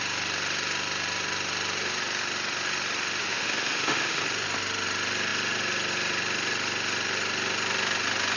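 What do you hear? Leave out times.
Old-style Ryobi cordless jigsaw cutting slowly through a wooden board with its orbital action on.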